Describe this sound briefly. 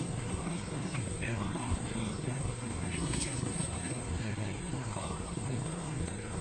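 Outdoor forest ambience.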